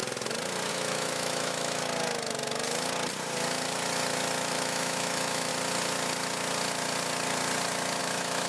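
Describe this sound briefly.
Pull start of the Honda GCV160 single-cylinder engine on a Homelite 2700 psi pressure washer: a few short clicks.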